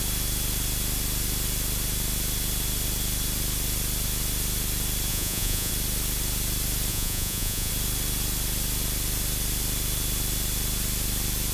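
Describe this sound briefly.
Steady hiss of an aircraft intercom audio feed with a low steady hum beneath it and a faint thin high whine, unchanging throughout.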